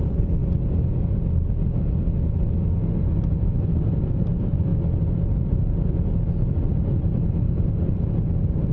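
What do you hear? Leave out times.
Airliner cabin noise during the climb after takeoff, heard inside the cabin beside the wing engine: a steady low rumble of the jet engines and rushing air, with a faint steady hum above it.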